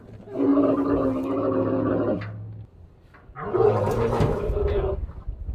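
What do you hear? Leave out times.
Dromedary camel vocalizing in protest while being handled.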